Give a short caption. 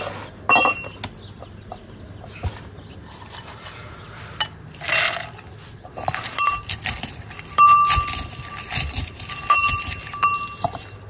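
Pestle striking a brass mortar while crushing walnuts: repeated sharp metallic clinks that ring briefly.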